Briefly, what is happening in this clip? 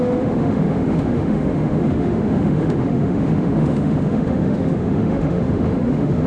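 Steady low drone of an Airbus jet airliner's engines and the air rushing past, heard from inside the passenger cabin as it climbs just after takeoff.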